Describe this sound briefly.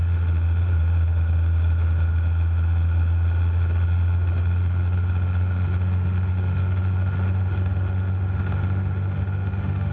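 Bullit Hunt 125 motorcycle's single-cylinder four-stroke engine running at steady cruising revs on the move, a constant low drone.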